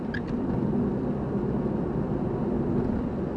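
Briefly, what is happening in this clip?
Car driving along: steady road and engine rumble.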